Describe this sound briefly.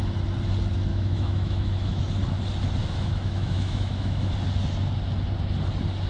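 Pilot boat's engines droning steadily as it runs past at speed, with a rushing noise underneath.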